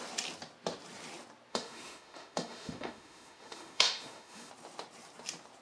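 Paracord being pulled through a weave knot and dragged across a wooden tabletop: irregular rustling swishes and small clicks, with a couple of louder swishes in the second half.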